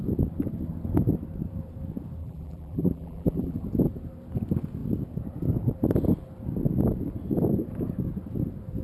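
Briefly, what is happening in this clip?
Wind buffeting a small action camera's microphone on a motorboat, with choppy water slapping against the hull in uneven knocks.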